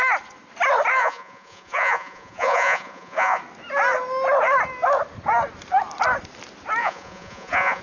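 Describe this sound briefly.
Beagles baying on a rabbit's scent trail: a quick run of short, arched bawls from more than one hound, overlapping at times.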